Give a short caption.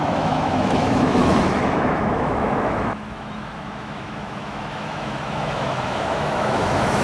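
Single-deck buses and cars passing along a street, their engines humming and swelling as each goes by. The sound cuts off sharply a few times, each clip starting again at a different pitch and level.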